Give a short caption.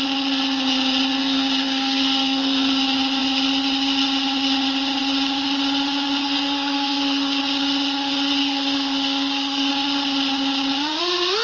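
FPV quadcopter's brushless motors and propellers whining with a high hiss, heard from the onboard camera.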